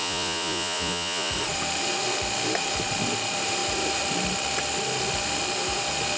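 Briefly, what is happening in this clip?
Lego electric motors and gearing of a container gantry crane running, played back fast-forwarded into a steady high, drill-like whine.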